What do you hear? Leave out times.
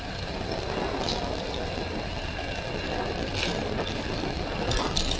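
Bicycle ride noise: a steady rumble of tyres on the road and wind.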